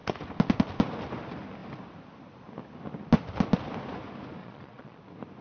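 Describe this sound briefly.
Scarsella Fireworks display shells bursting overhead.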